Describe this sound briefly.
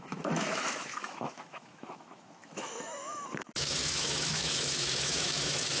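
Bathtub faucet running hard, water pouring onto a wet dog's head.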